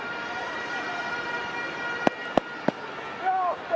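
Stadium crowd ambience under a steady high-pitched drone, with three sharp knocks in quick succession a little past halfway.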